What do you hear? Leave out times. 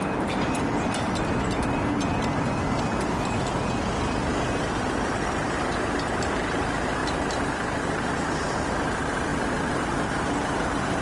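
Steady rumble of motor vehicles running.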